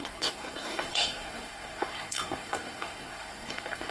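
A person chewing a spoonful of beef ravioli in mushroom sauce, with scattered soft clicks and smacks. The sharpest click comes about a second in.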